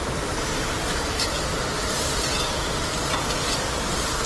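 Steady commercial-kitchen roar with food sizzling on the grill, and a few light clinks of utensils about one and a half seconds in and again past three seconds.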